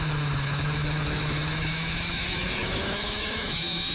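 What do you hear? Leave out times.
Rotax Max DD2 kart's 125cc two-stroke engine at full racing pace, its pitch climbing on the straights and dropping as it lifts for corners, several times over. A constant high whine runs above it.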